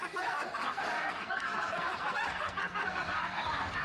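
A group of men laughing together, many voices overlapping in mocking cackles and chuckles. A low steady hum joins about two and a half seconds in.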